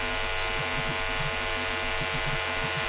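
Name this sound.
mains hum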